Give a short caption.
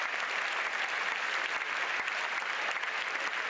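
Large audience applauding, a dense, steady clapping that keeps an even level throughout.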